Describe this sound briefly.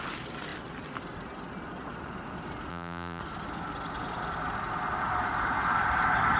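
Approaching Grand Central passenger train: a steady rumble and rail hiss growing steadily louder as it nears.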